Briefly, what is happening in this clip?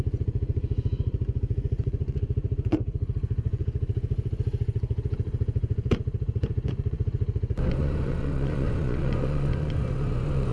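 ATV engine idling steadily close by, with a few knocks and clatters from gear being handled at its rear cargo box.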